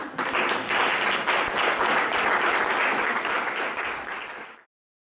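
Audience applauding: dense, loud clapping from many hands that stops abruptly near the end.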